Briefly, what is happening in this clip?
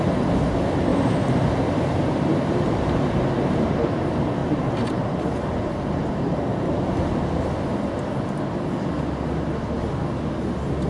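Steady low rumbling background noise outdoors, without a clear single source.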